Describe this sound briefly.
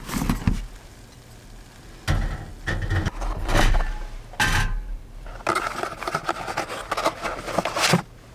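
Plastic food packaging being crinkled and torn open while marinated meat is handled with tongs, with scattered clicks of utensils.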